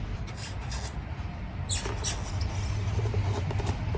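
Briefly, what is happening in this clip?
Scissors snipping away the excess red mirror-sole sheeting around the edge of a shoe's sole: an irregular scattering of small snips and scratchy cuts.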